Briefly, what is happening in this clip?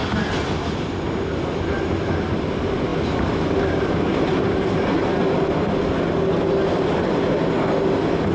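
New York City 7 express subway train running at speed through a tunnel, heard from inside the car: a steady rumble of wheels on rails with a droning hum.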